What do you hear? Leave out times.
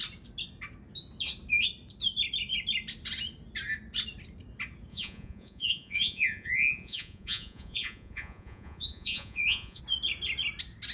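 Oriental magpie-robin singing in full voice: a fast, varied run of whistles, rising and falling slurs, rapid trills and sharp clicking notes, delivered in short phrases with brief pauses between them.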